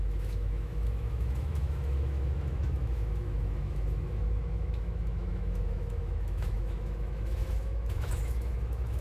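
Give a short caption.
Inside a Scania N280UD bus as it drives.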